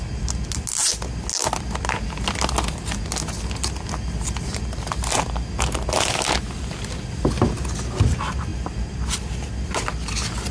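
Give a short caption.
Clear plastic shrink wrap being torn open and peeled off a Blu-ray box set, with crinkling.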